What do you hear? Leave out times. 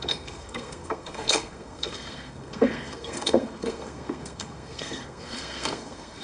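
Small clicks and knocks of plastic fittings and the tubular metal handle of a lawnmower being handled during assembly.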